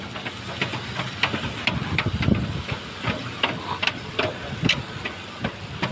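Dredger machinery running with a steady low rumble, under irregular sharp metallic knocks and clanks about twice a second.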